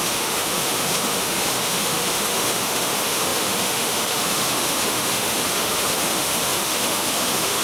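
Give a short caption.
Steady rain falling, an even hiss with scattered faint ticks of individual drops.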